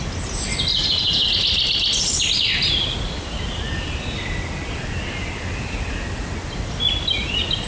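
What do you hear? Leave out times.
Small songbirds chirping and singing over a steady low outdoor rumble.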